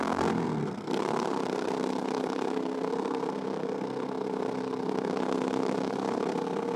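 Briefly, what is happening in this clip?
Triumph Bonneville Scrambler 900's 900cc parallel-twin engine running through an aftermarket "VW pipes" exhaust while riding.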